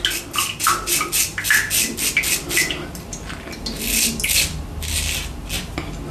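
Wilkinson Sword twist-to-open double-edge safety razor with a Dorco Titan blade scraping through lathered stubble on the neck, in a run of short quick strokes followed by a few longer, slower ones.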